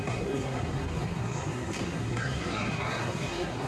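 Busy restaurant dining-room ambience: a steady low rumble with scattered snatches of diners' voices, a sharp click about two seconds in, then a few short high clinks.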